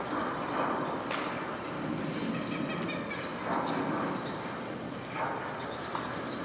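A continuous low rumble that swells and fades every second or so, with a few faint high tones about two seconds in, from the installation's soundtrack.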